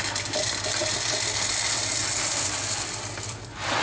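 Whole roasted coffee beans poured from a paper bag into a glass French press carafe: a steady rattling pour that stops suddenly just before the end.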